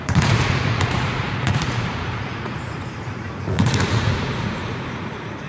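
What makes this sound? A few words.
basketball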